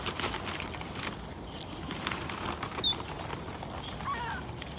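Gulls calling over a lake, a few short cries with the sharpest about two and a half seconds in and two more runs of calls near the end, against a faint outdoor background.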